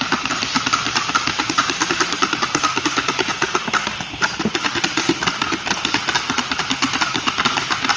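A Paso Fino mare's hooves beating a rapid, even rhythm on a sandy, gravelly track under a rider, about seven footfalls a second.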